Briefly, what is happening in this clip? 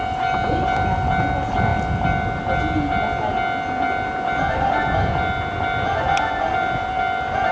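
Japanese level-crossing alarm ringing steadily while a Keihan 3000-series electric train approaches round a curve.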